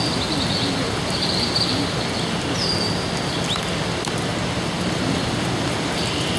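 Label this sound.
outdoor ambience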